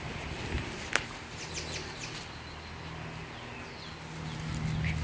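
Outdoor ambience: faint short bird chirps over a low steady hum that grows louder near the end, with a couple of soft clicks.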